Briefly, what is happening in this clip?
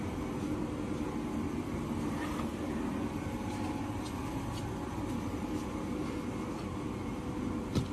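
Paper-converting machinery running with a steady drone and a couple of constant hum tones.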